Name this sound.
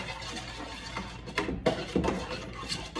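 spoon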